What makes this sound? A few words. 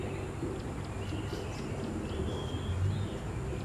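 birds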